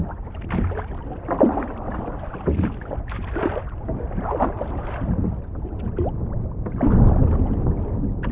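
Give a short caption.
Storm waves sloshing and slapping against a boat's hull, heard muffled from inside the cabin as a steady wash broken by frequent short splashes.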